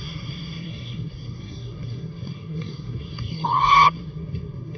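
A baby macaque gives one short, slightly rising coo, about half a second long, a little past the middle. Faint clicks and smacks of eating noodles sit under a steady low hum.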